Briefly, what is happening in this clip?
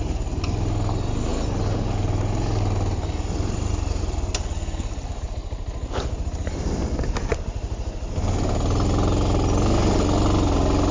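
Motorcycle engine running at low speed over a rough, rocky dirt track.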